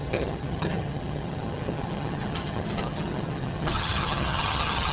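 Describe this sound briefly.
Ice-shaving machine shaving ice into a steel bowl.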